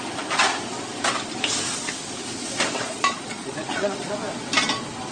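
Mud crab pieces sizzling in chili sauce in a hot wok, with a steel spatula scraping and clanking against the wok about six times.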